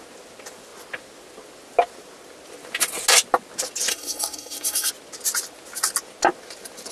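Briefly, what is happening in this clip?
A sheet of paper rustling and crinkling as it is handled, with a few sharp clicks.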